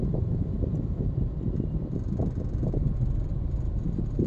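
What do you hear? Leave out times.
Low, steady rumble of a car's engine and tyres heard from inside its cabin while it moves slowly in traffic, with frequent small knocks and rattles running through it.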